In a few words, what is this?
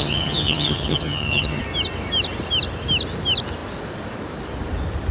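bird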